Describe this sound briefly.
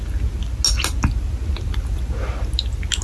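A person eating instant noodles close to the microphone.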